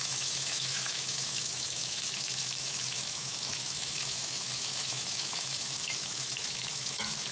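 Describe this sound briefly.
Breaded chicken tenders deep-frying in hot oil: a steady, dense sizzle and crackle of bubbling oil.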